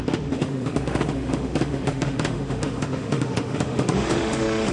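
200cc sleep-engine drag bike running at the start line, its exhaust giving a loud, fast, uneven crackle, with a short rise in engine pitch about four seconds in.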